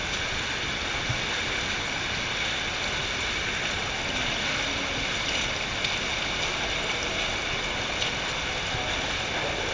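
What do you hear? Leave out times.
Steady rush of a stream flowing over rocks inside a cave, with a few short knocks along the way.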